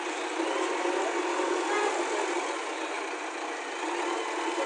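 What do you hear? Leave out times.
JCB 3DX backhoe loader's diesel engine running steadily under load while its backhoe arm lifts a bucket of mud.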